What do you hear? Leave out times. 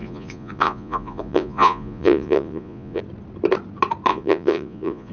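Slate pencils being bitten and chewed close to the microphone.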